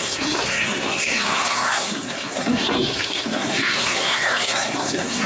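Wooden spatula stirring chicken and potato pieces in a pan of thin, watery yogurt gravy: wet sloshing and scraping that comes in repeated strokes about every second or so.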